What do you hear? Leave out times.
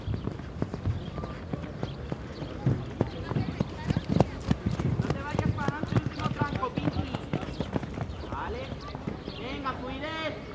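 Hoofbeats of a horse cantering on sand arena footing.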